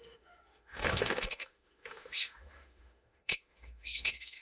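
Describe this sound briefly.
Masked lovebirds calling.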